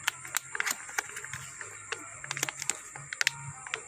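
Scattered light clicks and knocks of a small wooden stingless-bee hive box being handled and opened.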